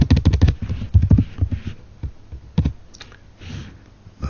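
Typing on a computer keyboard: a quick run of keystrokes, then a few scattered key presses as a command is finished and entered.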